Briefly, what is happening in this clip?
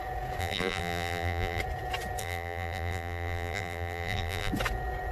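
Hand carving knife paring a small wooden lure body held in a vise: faint scraping cuts and scattered sharp clicks.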